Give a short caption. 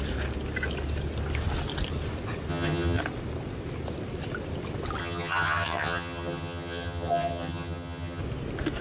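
Splashing and sloshing of shallow muddy water as someone wades and feels through it by hand, in short bursts.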